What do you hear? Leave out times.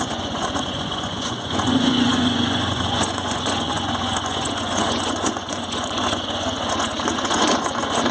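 Honda Livo 110 cc motorcycle's single-cylinder engine running as the bike rides over a rough dirt track, with mechanical rattling from the bike jolting over the bumps.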